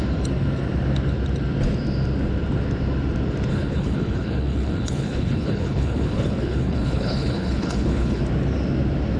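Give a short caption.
Rental go-kart's motor running steadily under the driver's seat as the kart laps an indoor track, with short rattles and clicks from the chassis throughout.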